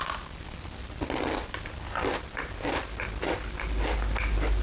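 A person biting into and chewing an Apple Pie Oreo, a crisp graham-flavoured sandwich cookie, picked up close by a lapel microphone: a crunch as the bite is taken, then a steady run of chewing crunches about three a second.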